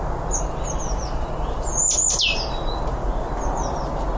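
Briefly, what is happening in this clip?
Small garden songbirds calling.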